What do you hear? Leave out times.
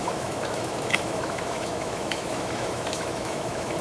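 Steady splashing of running or falling water, with scattered sharp drip-like ticks.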